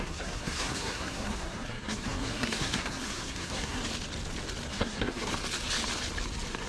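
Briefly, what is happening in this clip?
Mountain bike ridden fast down rough singletrack: wind buffeting the microphone, tyres rolling over dirt and rock, and frequent knocks and rattles from the bike as it hits bumps.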